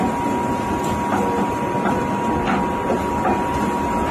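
Spatula stirring and knocking against a pan of frying onion, garlic, chilli and ginger masala on a gas stove: a handful of short, sharp clicks at uneven intervals over a steady sizzling hiss.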